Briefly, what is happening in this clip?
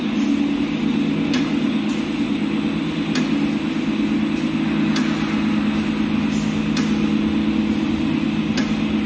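Double-column flipping welding positioner's electric drive running as it slowly rotates a clamped beam.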